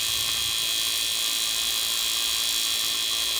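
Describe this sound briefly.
TIG welding arc on aluminium burning steadily: a continuous hiss with a high-pitched whine.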